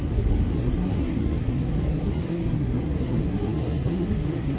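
Airbus A321's jet engines running at taxi power, heard from inside the passenger cabin while the airliner turns on the ground: a steady low rumble with a faint steady hum.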